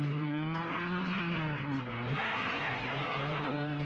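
Car engines running hard at high revs, their pitch sagging and rising with throttle and gear changes, with a burst of tyre screech a little past two seconds in.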